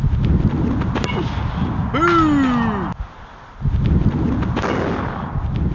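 A football struck hard with the instep in a power shot: one sharp thwack about a second in, over wind rumbling on the microphone. A falling vocal whoop follows a second later.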